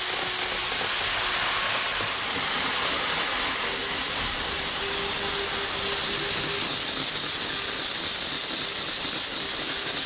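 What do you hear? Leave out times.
KATO N gauge E4 series Shinkansen model train running on the layout's track: a steady high-pitched rolling hiss of the wheels on the rails, with a faint steady hum underneath.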